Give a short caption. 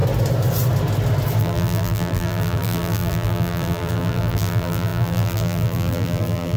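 Steady low rumble of a gas stove burner flame, with scattered small crackles from a whole fish grilling on a wire rack above it.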